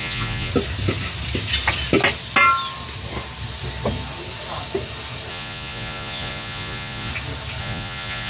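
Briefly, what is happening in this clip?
Steady high-pitched insect chirring.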